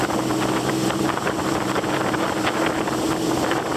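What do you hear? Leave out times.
Small motorboat running at cruising speed: a steady engine hum under the rushing hiss of the wake spray, with wind buffeting the microphone.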